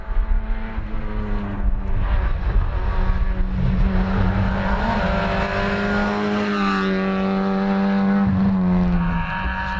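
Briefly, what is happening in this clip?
Peugeot 106 rally car's engine running hard at high revs on a tarmac stage, the note held high for long stretches.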